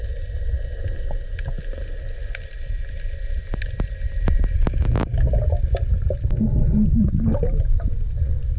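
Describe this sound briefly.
Muffled underwater sound picked up by a diving camera: a steady low rumble of water moving around the camera as the diver swims and fans sand on the seabed, with scattered clicks and crackles.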